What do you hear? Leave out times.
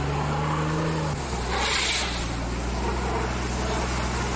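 2005 Jeep Cherokee KJ's 3.7 V6 engine pulling under load up a snowy hill in rear-wheel drive, first heard muffled inside the cabin.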